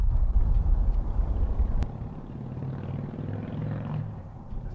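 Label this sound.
wind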